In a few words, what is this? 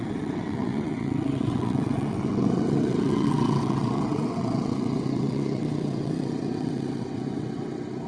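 engine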